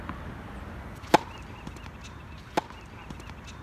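Two sharp tennis ball impacts on an outdoor hard court, a loud one about a second in and a much weaker one over a second later.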